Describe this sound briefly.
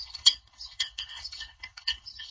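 Metal clinks and knocks of hand tools and a steel coil spring as a scooter shock absorber is worked on with an adjustable wrench, hammer and screwdriver.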